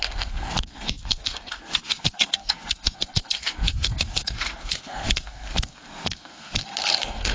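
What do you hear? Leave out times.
Tip of a Cold Steel SR1 tanto pocket knife (CPM S35VN steel) repeatedly jabbing and grinding into a stone block, crushing the stone to powder: a long string of sharp irregular clicks and ticks.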